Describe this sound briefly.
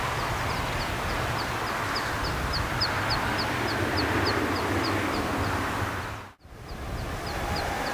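Distant jet aircraft noise, a steady rumble.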